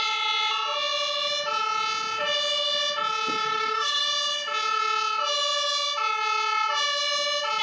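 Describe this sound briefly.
Two or more German two-tone emergency sirens (Martinshorn) sounding at once at different pitches, each stepping back and forth between two notes, as fire engines drive past.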